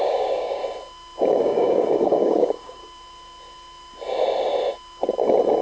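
Commercial diver breathing through a diving helmet's demand regulator: two in-and-out breaths, each a rushing sound of about a second and a half, over a faint steady tone.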